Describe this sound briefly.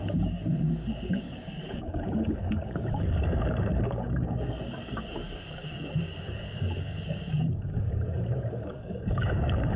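Scuba diver breathing through a regulator underwater: hissing inhalations alternating with the low rumble of exhaled bubbles, in slow repeated breaths.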